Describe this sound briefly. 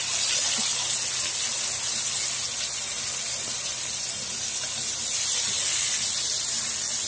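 Marinated fish pieces sizzling in hot oil in a karahi, a steady high hiss as the pieces fry.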